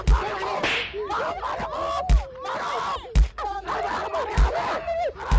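Slaps and punches landing in a scuffle, about five sharp hits with a deep thump roughly a second apart, over people shouting and yelling.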